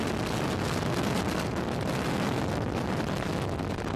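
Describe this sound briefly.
Skydiving freefall wind rushing over a camera microphone, a steady heavy noise.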